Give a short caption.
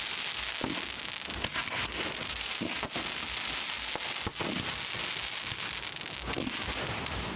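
Aerial fireworks bursting at close range: a dense, steady crackling hiss, with many sharp bangs and pops scattered irregularly throughout.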